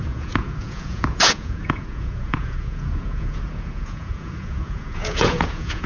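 Tennis ball bounced several times on a clay court before a serve, then the sharp pop of the racket striking the serve about five and a half seconds in, the loudest sound, with a second knock just after it.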